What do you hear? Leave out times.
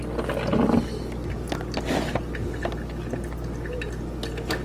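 Mr. Coffee Jr. drip coffee maker brewing: water gurgling and sputtering through the machine with scattered crackling pops.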